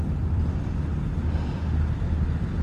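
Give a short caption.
Window-unit air conditioner running close to the microphone: a loud steady fan rush with a hum and a low throb.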